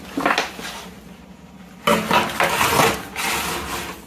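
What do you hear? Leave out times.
Disposable aluminium foil pan scraping and rattling on a wire oven rack as it is slid into the oven.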